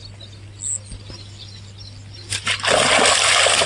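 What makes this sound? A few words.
fish splash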